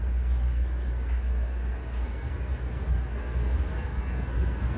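Wind buffeting the microphone in the wake of a passenger train that has just passed, with the train's rumble as it pulls away. The sound is a heavy, steady rumble.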